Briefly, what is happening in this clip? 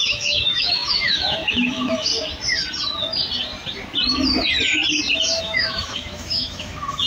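Small birds chirping and singing without a break, many short quick notes overlapping.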